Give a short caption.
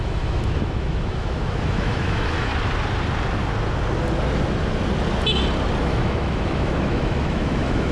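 Motorbike riding through street traffic: steady wind buffeting on the microphone over the running engine, with other vehicles passing.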